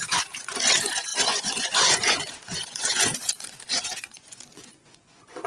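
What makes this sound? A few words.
plastic bag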